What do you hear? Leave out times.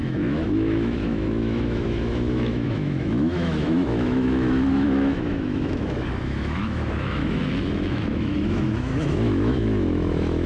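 KTM 450 SX-F's single-cylinder four-stroke engine, heard from the rider's seat, revving hard under racing throttle. Its pitch climbs and drops over and over as the throttle is opened and rolled off through corners and straights.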